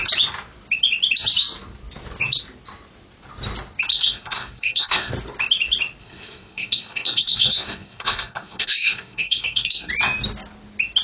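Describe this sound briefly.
Small bird chirping in quick, irregular bursts of short high calls, with scratchy clicks between them.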